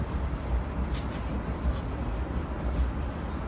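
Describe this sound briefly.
Zocotren tourist road train heard on board while moving: its engine and tyres give a steady low rumble.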